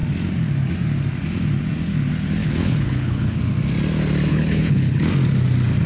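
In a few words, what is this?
dirt bike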